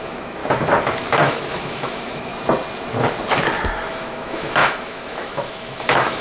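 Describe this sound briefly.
Rubber-gloved hands kneading and squeezing ground venison sausage meat in a roasting pan, mixing in the seasoning.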